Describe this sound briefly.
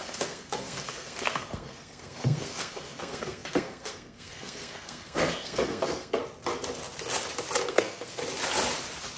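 Clear plastic fridge organizer bins and their slotted drainer trays being unpacked and handled: repeated plastic clacks and knocks with rustling of the wrapping.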